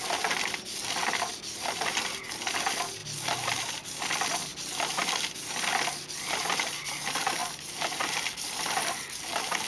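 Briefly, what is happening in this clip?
Abrasive pad rasping against a black lacquered vessel spinning on a hand-driven wooden lathe.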